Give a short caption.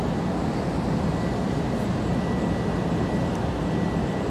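Steady, deep rushing of a strong wind and rain squall, even in level with no breaks.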